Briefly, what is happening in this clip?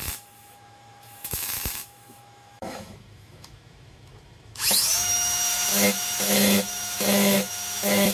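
Two short scraping strokes.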